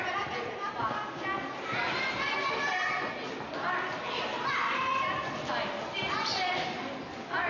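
Young girls' voices chattering and calling out over one another, echoing in a large gym hall.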